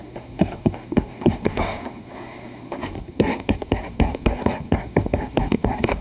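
A stylus tapping on a tablet screen during handwriting makes a string of sharp ticks. They are sparse at first and come quickly, several a second, from about three seconds in.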